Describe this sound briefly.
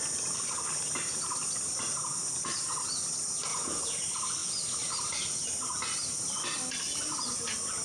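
Steady high shrill of insects with scattered bird chirps. A few sharp metallic clinks of the steel lid and spatula against the wok.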